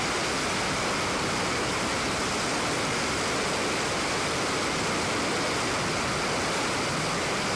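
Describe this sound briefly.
Freefall wind rushing over the camera's microphone: a loud, steady hiss with no let-up.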